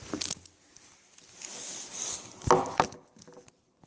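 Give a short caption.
Foil booster-pack wrapper crinkling and tearing as it is opened, in several rustling spells, with a few sharp knocks of handling in between.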